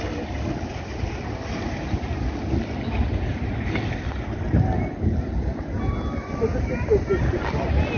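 Harbour ambience: a steady low rumble of wind on the microphone, with faint scattered voices of people nearby.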